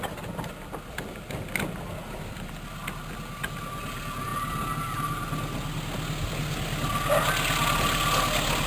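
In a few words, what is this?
diesel locomotive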